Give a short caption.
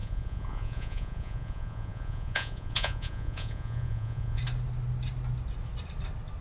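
Scattered light metallic clicks and clinks of small tools and parts being handled, over a steady low hum.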